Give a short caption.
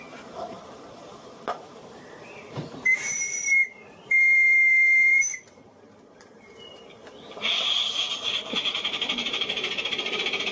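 Live-steam garden-railway locomotive, a modified Cheddar Models Iver.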